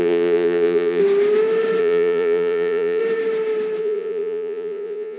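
Steam locomotive whistle sounding one long blast over the noise of a running train, its pitch stepping up slightly after about a second and a half, the whole sound fading away toward the end.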